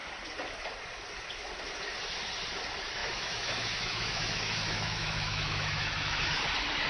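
Steady rain falling, with the low drone of an approaching diesel railcar's engine coming in from about three seconds in.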